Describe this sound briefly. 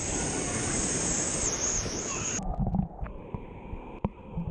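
Waves washing in the shallows with wind on an action camera's microphone.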